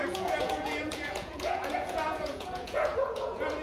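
A dog barking over the steady talk of people around it.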